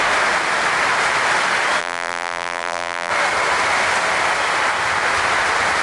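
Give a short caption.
Long, steady applause from a large audience, dense and even throughout.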